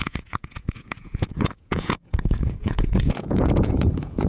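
A rapid run of sharp clicks and knocks from handling close to the microphone. From about halfway through comes a rough rushing of wind buffeting the microphone.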